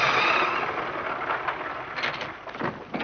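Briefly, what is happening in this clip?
A few knocks and clatters.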